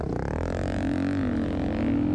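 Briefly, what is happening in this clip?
Motorcycle engine running while under way, its pitch rising and falling several times with the throttle.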